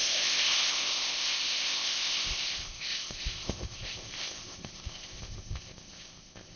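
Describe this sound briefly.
Food sizzling as it fries in hot oil in a pan, with light clicks of stirring.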